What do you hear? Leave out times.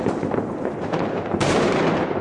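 New Year's Eve fireworks and firecrackers going off all around: a continuous crackle of many distant bangs.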